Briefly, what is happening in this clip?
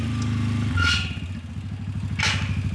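Quad bike (ATV) engine running as it moves slowly over grass.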